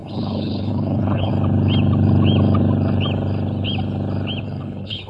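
A vehicle engine running with a steady drone that swells and then fades near the end. A short high chirp repeats evenly over it, about one and a half times a second.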